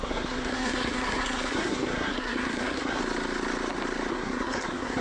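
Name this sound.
car engine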